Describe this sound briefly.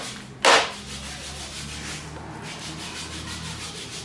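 Knocks and clatter from computer-table parts being handled during assembly.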